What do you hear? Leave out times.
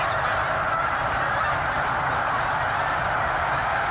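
A large flock of Canada geese honking, many calls overlapping, over a steady background hiss.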